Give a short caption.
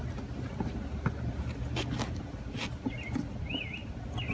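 Small birds chirping in short repeated phrases, over a steady low hum.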